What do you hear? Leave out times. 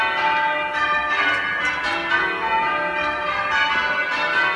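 A ring of eight church bells with a 20 cwt tenor, rung full circle in change ringing, heard from the ringing chamber below the bells. The bells strike one after another in an unbroken even rhythm, each note ringing on into the next.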